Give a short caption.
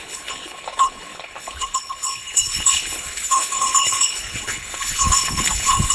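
A herd of cattle and calves crowded together, with a bell clinking on and off.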